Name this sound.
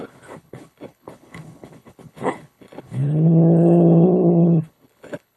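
cat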